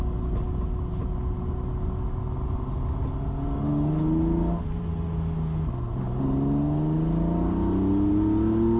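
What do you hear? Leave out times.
BMW M30B35 straight-six with individual throttle bodies, heard from inside the E28's cabin, accelerating through the gears.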